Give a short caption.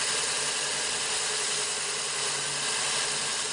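Cuttronix CM-10S3 core drill motor (230 V single-phase, 3.0 kW) running under load as its 200 mm core bit cuts down into the slab. It makes a steady, unchanging drone with a high hiss.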